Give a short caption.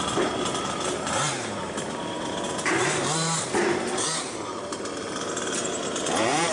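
Small two-stroke petrol engines of 1/5-scale RC buggies running and revving in short bursts, the pitch rising and falling with the throttle.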